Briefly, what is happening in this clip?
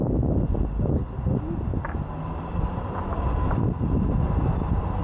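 Steady low rumble of outdoor street background noise, with a few sharp clicks and some brief muffled voices.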